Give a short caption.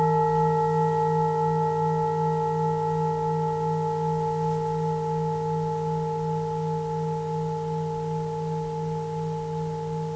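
A struck resonant metal instrument rings out after a single stroke: a low hum with several higher overtones, slowly fading with a gentle, even wavering.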